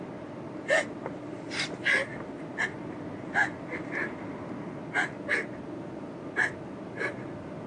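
A young woman's faint, shaky gasping breaths, about ten short catches of breath at uneven intervals, as in quiet crying.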